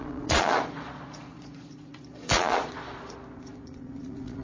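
Two handgun shots about two seconds apart, the first about half a second in, each a sharp crack followed by a brief echo.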